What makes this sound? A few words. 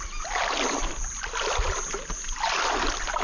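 wading water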